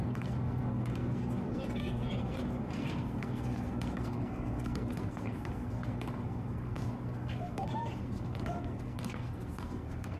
park opposite of the pacific design centre, north san vicente boulevard, west hollywood, early afternoon; children playing basketball; distant trafic;